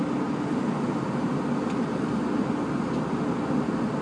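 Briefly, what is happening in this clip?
Steady airliner cabin noise heard from a passenger seat: an even, low rush of engines and airflow.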